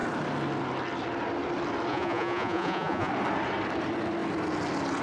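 Racing pickup trucks' engines running at speed on the oval, a steady drone whose pitch glides slowly down and up as the trucks go around the track.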